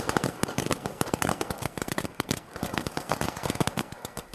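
Keller Class 1 volcano fountain burning on the ground: a dense, fast crackle of popping sparks that thins a little in the second half.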